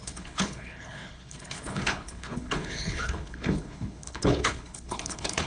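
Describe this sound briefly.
A bunch of keys jangling and rattling in a door lock, with a string of clicks and knocks as the lock and door are worked.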